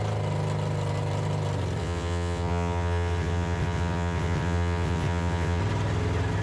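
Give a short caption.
Unmuffled Honda CBR600 inline-four motorcycle engine idling steadily, its pitch wavering briefly a couple of times.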